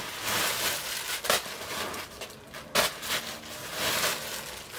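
Plastic bags of clothing crinkling and rustling as they are rummaged through by hand, with a few sharp crackles.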